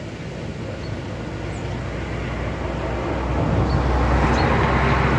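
A car driving by on the road, its rumble and tyre noise swelling from about two and a half seconds in and loudest near the end. A few faint, short high chirps sound now and then.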